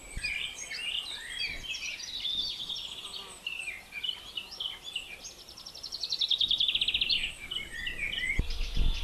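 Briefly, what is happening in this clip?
Woodland birds singing, several at once, with short chirps and rapid trills.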